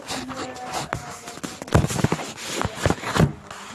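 Irregular knocks and clicks, the loudest about two seconds in and again near three and a half seconds in.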